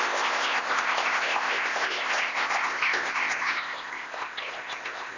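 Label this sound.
applause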